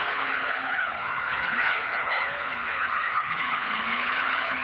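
Monster truck's supercharged engine running and revving, a loud continuous engine noise whose pitch rises and falls.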